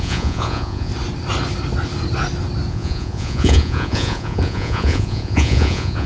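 Dog panting hard while it tugs on a rope toy, with one loud thump about three and a half seconds in.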